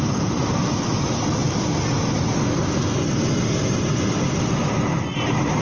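Hot air balloon's propane burner firing in a long blast: a loud, steady rushing noise, with a short dip about five seconds in.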